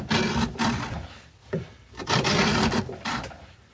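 Knife blade of a Cattaraugus 225 Quartermaster scraped along a sharpening stone in firm strokes, two long strokes of about a second each with a short one between, working the rounded tip back to a point.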